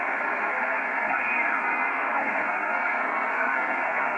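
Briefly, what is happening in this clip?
Yaesu FR-101S shortwave receiver tuned across an empty 20-meter band, its speaker giving a steady hiss of band noise cut off sharply above about 2.7 kHz by the sideband filter.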